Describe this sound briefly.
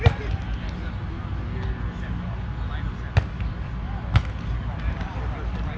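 Volleyball being struck by players' hands during a rally on grass: sharp slaps.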